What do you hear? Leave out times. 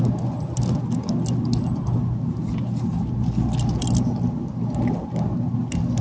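Metal collar tags and leash clip jangling in quick, irregular clinks as a dog squirms and rolls on the ground, over a faint steady low hum.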